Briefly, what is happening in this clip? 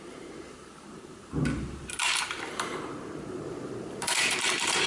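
Handling noise from a Canon Auto Zoom 814 Super 8 camera: its lens rings are turned and its controls worked, giving short rubbing scrapes and clicks.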